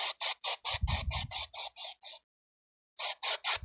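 Airbrush spraying in quick short bursts, about five a second, with a break of under a second past the halfway mark. Twice there is a low rush of air.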